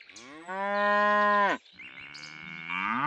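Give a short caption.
A run of animal sounds.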